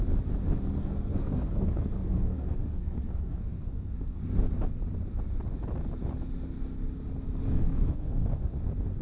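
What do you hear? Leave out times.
Motorcycle engine pulling hard and rising in pitch several times as the bike accelerates between bends, half buried under heavy wind buffeting on the microphone at riding speed.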